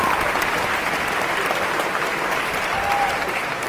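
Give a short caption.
A small group clapping by hand, the applause slowly fading away.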